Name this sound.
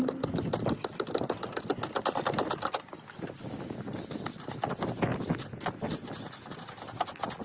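mortar scraping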